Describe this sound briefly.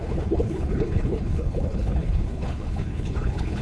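Water sloshing and gurgling against the edge of a concrete boat ramp as a trailer backs a cabin cruiser into the water, over a steady low rumble.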